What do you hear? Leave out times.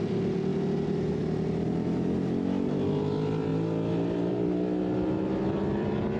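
Ducati Hypermotard 939's L-twin engine being ridden hard, its note climbing and falling several times as the bike accelerates and slows, with a few quick pitch steps like gear changes, over a steady rush of wind noise.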